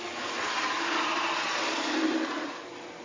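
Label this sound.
diesel locomotive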